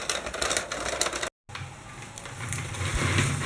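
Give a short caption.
Small electric motors and gears of toy trams whirring and rattling as they drive, in several short clips whose sound changes abruptly with brief silent breaks.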